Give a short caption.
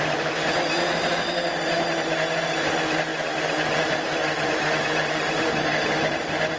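A drone's motors and propellers running in flight, heard up close from its own onboard camera: a steady buzzing hum whose pitch wavers slightly up and down as the throttle changes.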